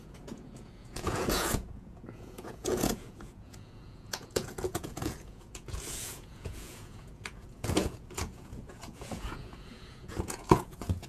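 Scattered clicks, taps and a few short rustles of objects being handled at a table, irregular with no steady rhythm.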